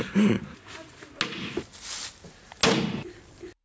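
Two sharp strikes of a small metal hammer on a tempered glass panel, about a second and a half apart, the second louder with a brief ringing tail; the glass does not break.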